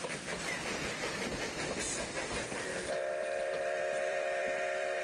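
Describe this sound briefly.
Sierra Railway No. 3, a ten-wheeler steam locomotive, working hard upgrade with rapid exhaust chuffs as it and its coaches roll past.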